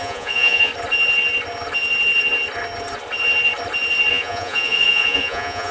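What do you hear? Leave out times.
Stepper motors of a homemade two-axis CNC drill press whining in short, repeated start-stop moves as the machine positions and drills a pine board, over a steady hum.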